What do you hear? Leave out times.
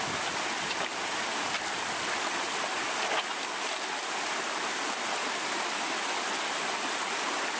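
Shallow mountain brook rushing over rocks, a steady, even rush of water.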